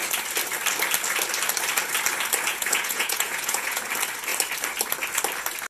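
Audience applauding steadily, cut off abruptly about five and a half seconds in.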